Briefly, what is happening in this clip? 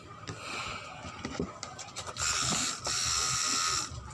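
Coil tattoo machine buzzing in short runs.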